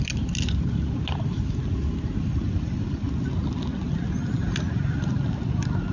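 A few sharp clicks and crackles as a small fire of dry sticks is lit with a lighter, over a steady low rumble.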